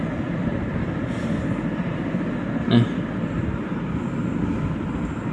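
Steady, even background noise with a constant hum, with one brief short sound about two and a half seconds in.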